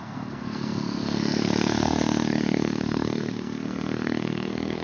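A motor vehicle's engine passing close by, swelling to its loudest about one and a half to two and a half seconds in and then fading, over steady street traffic noise.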